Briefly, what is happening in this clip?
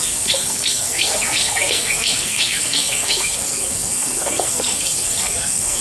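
Jungle ambience: a steady high insect drone with long runs of rapid, even insect chirping. Scattered short bird calls and a faint low steady tone come and go.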